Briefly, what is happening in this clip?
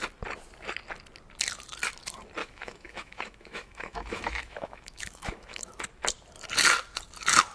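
Close-miked chewing and crunching of crispy fried food: battered onion rings and breaded boneless chicken wings, in a run of crackly bites and chews.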